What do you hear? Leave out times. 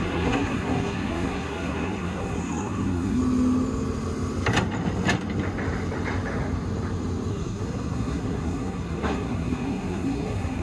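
Heavy diesel earthmoving machinery running steadily.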